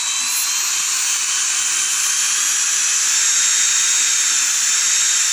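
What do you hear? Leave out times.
Brushless electric motor of a Joysway US-1 RC boat, running on a 4S LiPo through its ESC and held in the hand on the bench, spinning up with a high whine.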